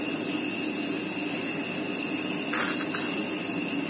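Steady high-pitched trill of insects in the background, with a couple of faint dry rustles of kolam powder being trickled from the fingers onto the floor about two and a half seconds in.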